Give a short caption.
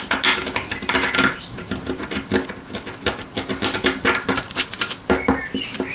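Thin metal pick scraping crusted dirt and corrosion off a small metal steering-lock part: an irregular run of quick scratches and small clicks.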